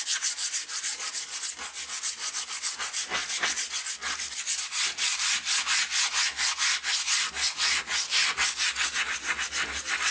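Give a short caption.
Sandpaper rubbed back and forth by hand along a wooden axe handle in quick, steady strokes.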